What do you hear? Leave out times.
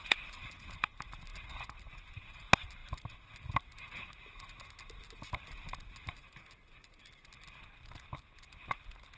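Handling noise on a dog-mounted action camera: scattered clicks and knocks as a hand works the dog's collar and strap around the mount.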